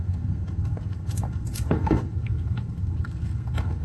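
Plastic toy squirt guns being triggered, with scattered sharp clicks and spurts of paint spattering against canvas and cardboard, two louder ones about two seconds in.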